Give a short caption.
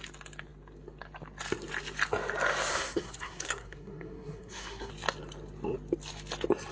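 Crinkling and rustling of plastic sauce sachets being handled, torn open and squeezed out, with scattered crackles and clicks.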